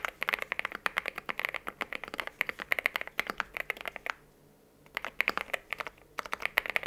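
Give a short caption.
Fast, continuous typing on a Zoom 75 mechanical keyboard with WS Morandi linear switches and PBT keycaps.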